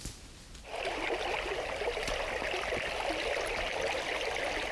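Shallow stream running over pebbles, a steady babbling that starts about a second in after a near-quiet moment. A single low thump near the end.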